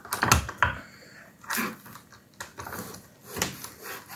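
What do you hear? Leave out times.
Scattered light clicks and knocks of a hand-cranked meat grinder's parts being handled and refitted, a few of them a little louder than the rest.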